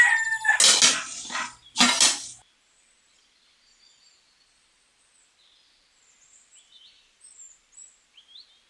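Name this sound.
rooster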